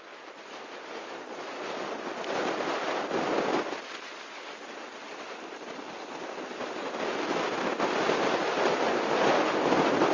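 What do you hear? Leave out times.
A Case IH Steiger articulated four-wheel-drive tractor's engine running steadily under load, pulling a disk ripper through corn stalks.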